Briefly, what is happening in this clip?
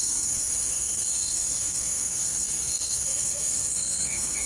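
Steady high-pitched chorus of crickets and cicadas.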